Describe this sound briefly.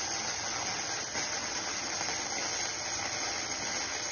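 KOBE MIG-272 PRO MIG welder laying a continuous bead on box-section steel at low current, about 50 A.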